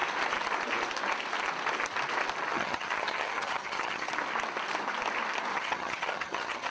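An audience applauding: many people clapping at once, a steady, dense patter of claps throughout.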